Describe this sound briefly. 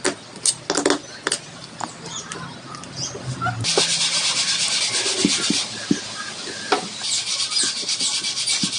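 Small metal engine parts clicking, knocking and scraping as they are handled and fitted by hand onto a motorcycle engine crankcase.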